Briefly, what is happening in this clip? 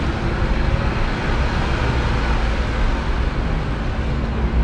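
Off-road 4x4 vehicle driving slowly over a rough trail: a steady engine and drivetrain hum over a low rumble.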